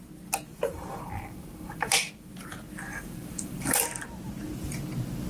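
Mostly quiet room with a faint hum, broken by a few short sharp clicks, the loudest about two seconds in and again about four seconds in, as the garment is handled at a sewing machine.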